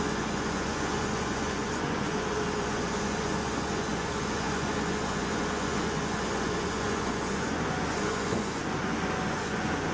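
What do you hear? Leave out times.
Caterpillar TL943 telehandler's diesel engine running steadily at raised revs.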